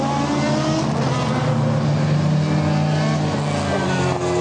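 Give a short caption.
A string of sports racing cars passing at speed one after another, their engine notes rising and falling in pitch as each car goes by.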